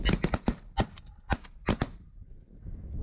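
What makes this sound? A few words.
shotgun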